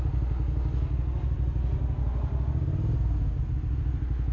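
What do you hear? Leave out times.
Motorcycle engine running while being ridden, its pitch rising and falling with the throttle, under a steady low rumble of wind on the rider-mounted microphone.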